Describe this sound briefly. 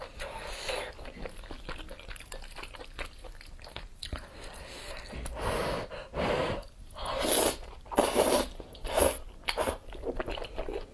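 Close-miked mouth sounds of eating spicy fire-chicken noodles with beef: repeated loud slurps of noodles and wet chewing, coming in clusters with quieter chewing between.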